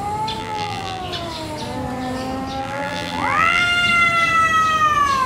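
Two cats in a face-off yowling at each other: the drawn-out threat caterwauling that comes before a cat fight. A long, low, wavering yowl runs for about three seconds. Then, about three and a half seconds in, a louder, higher yowl is held and slides down at the end.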